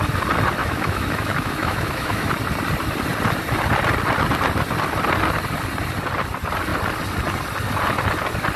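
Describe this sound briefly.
Bajaj Pulsar NS125's single-cylinder engine running hard on a full-throttle top-speed run, heard from the rider's seat, steady throughout and mixed with a constant rush of wind and road noise.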